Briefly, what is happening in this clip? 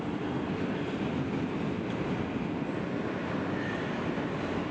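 An R160 subway car in motion, heard from inside the car: a steady, loud rumble and hiss of the wheels and running gear on the track.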